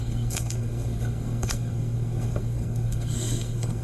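Glossy trading cards being handled and flipped through by hand: two sharp clicks as cards snap against each other, the second just under two seconds in, and a soft slide of card on card a little past three seconds, over a steady low hum.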